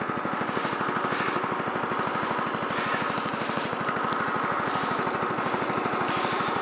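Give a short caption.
Go-kart's small engine running at a steady, high pitch from the driver's seat.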